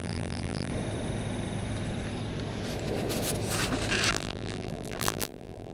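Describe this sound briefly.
Steady outdoor background noise with a low hum, slowly getting louder.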